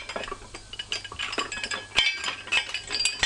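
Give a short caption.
Steel engine-stand brackets, bolts and hand tools clinking and knocking together as they are handled and offered up to the engine, a rapid irregular run of sharp metal clinks, some ringing briefly.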